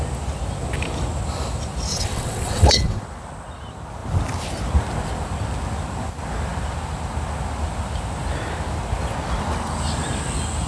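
Golf driver striking a ball: one sharp crack of impact about two and a half seconds in, over a steady low rumble of wind on the microphone.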